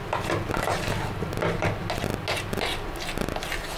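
Metal spoon beating thick wheat-flour and jaggery batter in a steel bowl: an uneven run of clicks and knocks as the spoon strikes the bowl's side, about two or three a second.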